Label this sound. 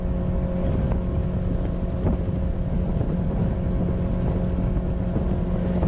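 outboard motor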